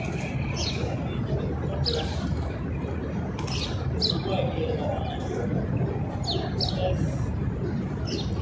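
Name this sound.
bird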